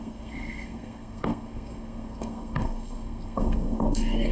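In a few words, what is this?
computer clicks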